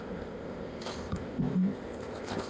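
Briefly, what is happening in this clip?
White plastic waste-pipe fittings handled and pushed together, giving scattered clicks, taps and short squeaks over a steady low hum.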